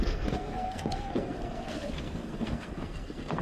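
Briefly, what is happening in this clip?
Mountain bike rolling downhill over leaves, rocks and roots: steady tyre and rattle noise with low rumble on the microphone and scattered knocks from the bike.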